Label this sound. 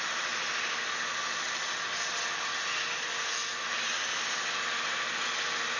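metal lathe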